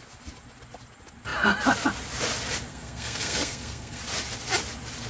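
Plastic bag crinkling and rustling as a welding helmet wrapped in it is handled and lifted out of a cardboard box, with repeated sharp crackles. A brief vocal murmur comes about one and a half seconds in.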